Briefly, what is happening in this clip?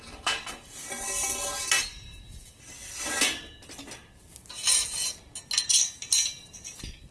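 Steel bars and square steel tubing clinking and clanking against each other as a frame is fitted together by hand, with a pin pushed through holes in the tubing; irregular metal knocks and scrapes.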